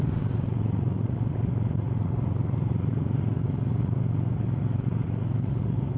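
Suzuki Marauder cruiser motorcycle engine running at a steady speed while riding, giving an even, unchanging low hum with no revving.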